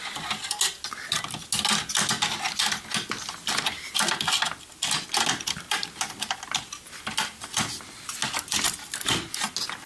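Irregular light clicks and taps of a low-profile graphics card and its metal bracket knocking against a steel computer case as the card is worked into the motherboard slot by hand.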